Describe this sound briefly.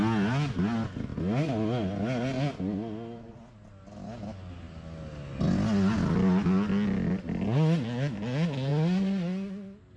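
Youth dirt bikes passing one after another, their engines revving up and down as the riders work the throttle. Each pass swells loud and fades, several times over.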